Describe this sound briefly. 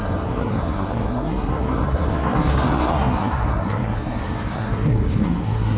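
Road traffic noise on a city street.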